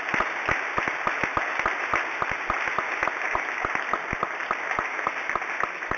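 Congregation applauding, with one person's quick, sharp claps close by, about four or five a second. The close clapping stops near the end and the applause dies away.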